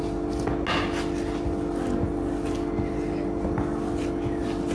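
Hands kneading soft milk-powder dough on a ceramic plate, knocking against the plate now and then, the sharpest knock about a second in. A steady hum runs underneath.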